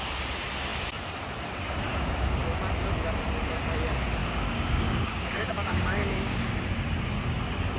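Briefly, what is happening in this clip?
Steady road-traffic noise of cars and motorcycles passing on a busy multi-lane road.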